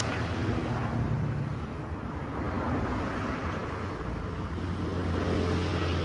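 Steady rumble of road traffic with a low engine hum, and a brief click right at the start.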